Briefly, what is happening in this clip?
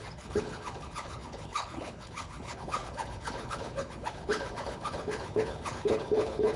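An old tire being cut off a dirt-bike wheel with a saw.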